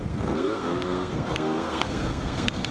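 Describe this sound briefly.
Dirt bike engine under riding load, its pitch repeatedly climbing as the throttle is opened and dropping back when the rider shuts off for corners and jumps. Wind rushes steadily over the microphone.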